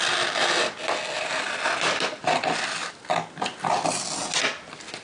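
Scissors cutting through a Pres-On self-adhesive mounting board: a rasping cut broken by several sharp snips at irregular intervals.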